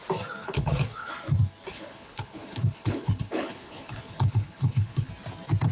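Typing on a computer keyboard: quiet, irregular keystrokes, spaced out at first and coming faster near the end.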